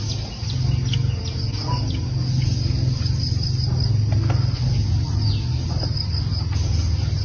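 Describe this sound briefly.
A steady chorus of insects trilling in a fast pulsing rhythm, with scattered small clicks.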